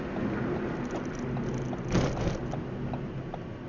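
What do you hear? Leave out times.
Steady road and engine noise of a car driving.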